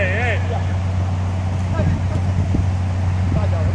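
Players shouting on a football pitch, with one raised call in the first half-second, over a steady low hum. A few faint dull knocks follow.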